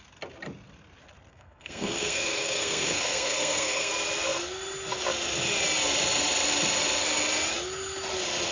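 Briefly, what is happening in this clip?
Cordless drill spinning a wire brush wheel against rusty steel body panel, scrubbing off rust.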